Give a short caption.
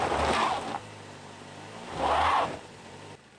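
A van's engine revs hard in about four surges, with a loud rushing noise over it, as the van struggles to climb a slippery dirt slope.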